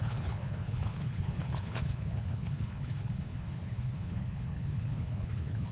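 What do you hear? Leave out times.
Steady low outdoor rumble with a hiss over it, broken by a few sharp clicks and rustles.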